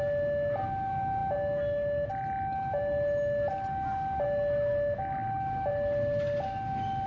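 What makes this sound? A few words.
level crossing alarm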